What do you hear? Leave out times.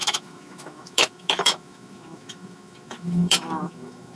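Small handling noises on a wooden workbench: sharp clicks and light knocks as a pencil, wood pieces and a metal combination square are picked up and set down.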